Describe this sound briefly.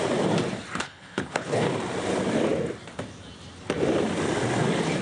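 Skateboard wheels rolling back and forth across a mini ramp.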